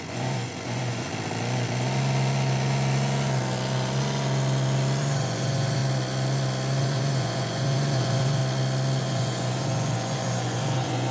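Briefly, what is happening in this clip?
Toyan FS-S100A single-cylinder four-stroke model engine running on its homemade coil-on-plug CDI ignition.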